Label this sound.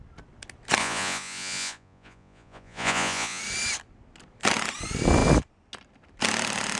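power tool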